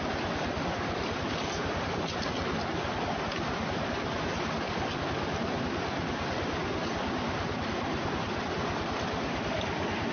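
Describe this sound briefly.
Wood cooking fire crackling, with scattered sharp pops and clicks over a steady hiss.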